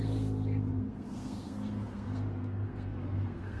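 Low steady hum of a motor vehicle's engine, dropping in level after about a second and then lingering faintly, with a soft breathy hiss about one and a half seconds in.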